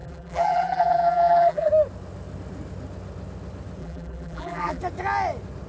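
A vintage open touring car's engine and running gear rumbling steadily as it drives. About half a second in, a loud, long held high note lasts about a second and is followed by two short ones. Brief voices come near the end.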